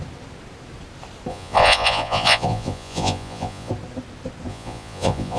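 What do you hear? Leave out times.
Plastic sink-drain P-trap parts being handled and fitted together: light tapping, clicking and scraping of plastic pipe pieces and slip nuts.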